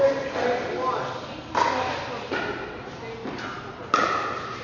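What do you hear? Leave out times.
Pickleball paddles hitting a plastic ball during a doubles rally.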